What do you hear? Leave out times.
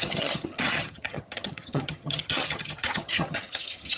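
Aluminium foil tape being pulled off its roll and pressed down by hand over crinkled foil: irregular crackling and tearing.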